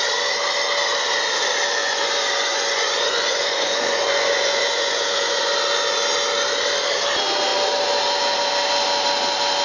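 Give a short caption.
Pressure washer running with a foam cannon attached, spraying snow foam: a steady motor-and-pump whine over the hiss of the spray.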